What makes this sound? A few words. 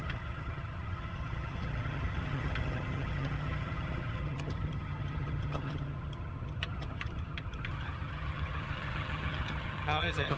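diesel truck engine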